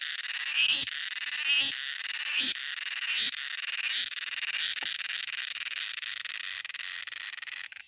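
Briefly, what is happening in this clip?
A cicada singing close by.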